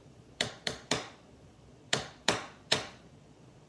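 Tarot cards being knocked against a tabletop, about seven sharp taps in two quick runs of three, each fading quickly.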